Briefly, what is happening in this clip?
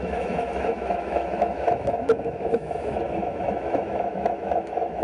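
Underwater wet stick-welding arc on a steel pile, a steady crackling buzz with streams of gas bubbles, as a diver welds a sacrificial anode in place.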